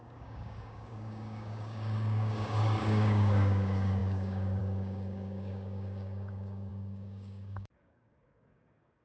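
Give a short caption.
Two rally cars in turn, each heard coming up the hill with its engine growing louder, peaking as it passes with the engine note dropping in pitch. Each sound stops abruptly.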